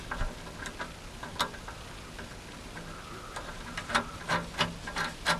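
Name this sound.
hand tool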